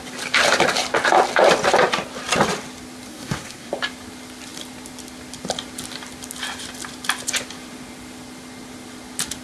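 Egyptian Mau cat scrabbling with its paw inside a small cardboard box for about three seconds, a dense run of scratching and rustling against the cardboard. After that, scattered light clicks and taps as it bats a wrapped candy about, with a short cluster near the end.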